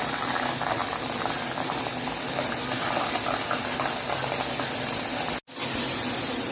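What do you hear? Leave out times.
Gulab jamun balls of khoya and maida dough deep-frying in hot oil: a faint, steady bubbling crackle of the oil.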